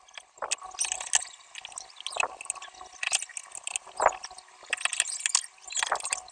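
Screwdriver turning small screws into the metal top cover of a car amplifier's case: an irregular run of light clicks and short scratchy metal scrapes.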